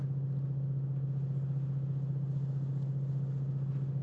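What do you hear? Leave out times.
A ship's diesel engine running with a steady, unchanging low drone, one strong hum with fainter tones above it.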